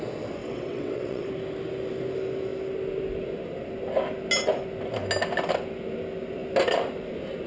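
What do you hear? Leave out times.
Steady hum of a forge's air blower.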